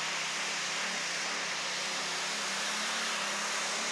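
Modified pulling tractor's engine running loud and steady, its pitch wavering slightly.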